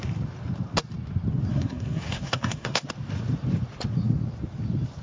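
Airsoft guns firing single shots, heard as sharp pops or clicks at irregular intervals, with a quick run of about five about two and a half seconds in. A low rumble runs underneath.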